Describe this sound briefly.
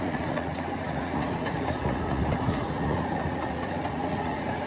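Crawler bulldozer working: diesel engine running steadily under load with the clanking of its steel tracks.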